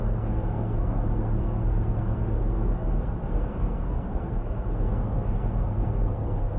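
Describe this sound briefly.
Steady engine and road noise heard from inside a vehicle's cab driving at around 50 mph.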